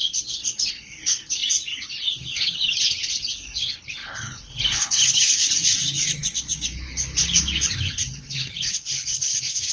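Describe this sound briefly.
Many small birds chirping and twittering together in a dense, continuous chatter, broken by a few short lulls.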